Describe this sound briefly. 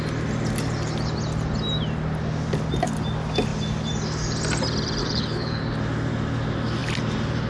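Outdoor pond ambience: a steady low hum.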